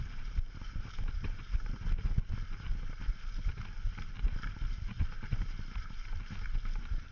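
Wind buffeting the microphone of a handlebar-mounted camera on a moving mountain bike, with the rumble and rattle of the bike rolling over a leaf-covered dirt trail.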